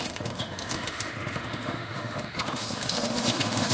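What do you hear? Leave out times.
Diluted vinegar flush draining from a tractor radiator's drain and splashing onto the metal frame and ground.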